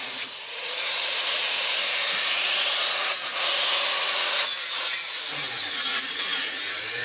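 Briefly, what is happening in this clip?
Electric angle grinder with a cutting disc grinding through the metal rungs of an IBC tote's cage.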